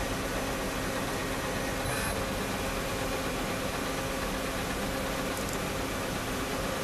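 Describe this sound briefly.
Miyano BND-34S CNC turning center running.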